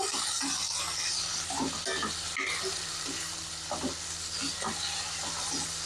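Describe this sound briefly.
Spatula stirring chopped tomatoes, chilies, garlic and shallots frying in hot oil in a nonstick wok.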